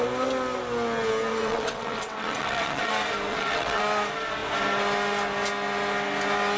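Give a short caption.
Car engine heard from inside the car on a circuit lap, its pitch climbing under acceleration and dropping sharply at a few gear changes, with slower falls where it eases off for corners.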